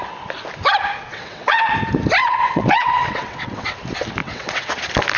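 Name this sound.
dog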